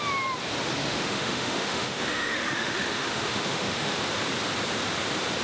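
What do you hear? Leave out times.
Waterfall pouring: a steady, loud rush of falling water.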